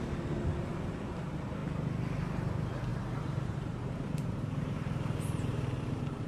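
Steady low engine-like hum with outdoor background noise, typical of a motor vehicle running. A brief high chirp sounds about five and a half seconds in.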